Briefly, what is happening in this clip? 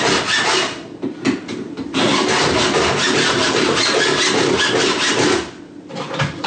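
A round file rasping across the cutting teeth of a chainsaw chain, sharpening a chain that has gone blunt.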